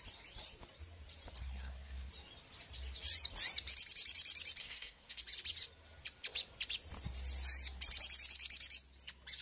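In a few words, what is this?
sunbird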